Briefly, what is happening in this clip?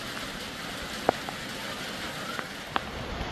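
Steady rainfall, an even hiss with a few single sharper drop ticks now and then.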